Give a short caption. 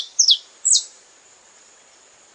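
Saffron finch singing.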